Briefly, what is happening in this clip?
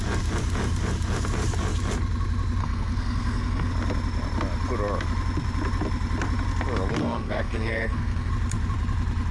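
A side-by-side UTV's engine idling steadily, with the small electric diaphragm pump of the bed-mounted sprayer running.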